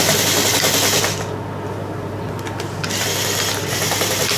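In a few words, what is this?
toy motor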